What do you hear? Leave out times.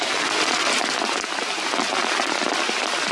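Steady rain falling through a forest canopy, with many separate drop hits close by.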